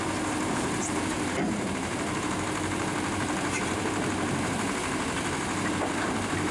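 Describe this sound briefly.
Fiat-Kobelco EX455 and EX355 hydraulic excavators working in gravel, their diesel engines running steadily under digging load, the engine note shifting as the hydraulics work. A couple of faint knocks come through.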